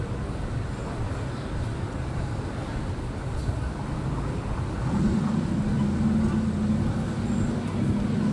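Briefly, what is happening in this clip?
City street traffic with a steady low rumble.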